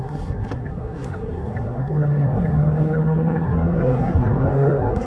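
A 3.5-litre turbocharged V6 with electric supercharger, heard from inside the cabin as the car accelerates: under the road rumble, a low, steady engine drone swells about two seconds in and holds. The build comes after a noticeable delay, a lag put down as much to the transmission as to the engine.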